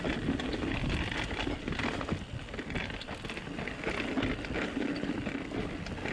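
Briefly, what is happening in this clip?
Mountain bike riding down a rough, rocky trail: tyres on rock and dirt with constant clatter and rattling from the bike, getting louder as it picks up speed.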